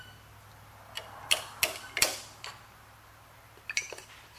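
Sharp metallic clicks and taps from tools being handled at a metal lathe that is out of gear. About six come between one and three seconds in, the loudest about two seconds in, and a few more follow near four seconds in.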